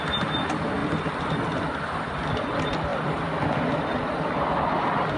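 7¼-inch gauge miniature steam train, hauled by a Britannia locomotive, running along its track as heard from a passenger car: a steady running noise with a few faint clicks.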